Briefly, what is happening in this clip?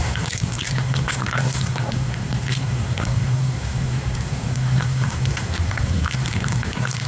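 Dog chewing and crunching a baby carrot: irregular sharp crunches throughout.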